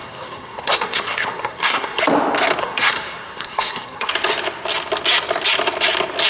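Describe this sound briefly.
Ratchet clicking in fast runs with short pauses as the two retainer bolts of an EVAP purge valve are driven down.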